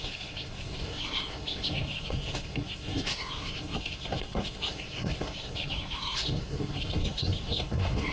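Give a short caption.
A crowded brood of two-day-old Pekin, Rouen and Muscovy ducklings peeping without pause, many short high chirps overlapping, over a steady low hum and a few soft knocks.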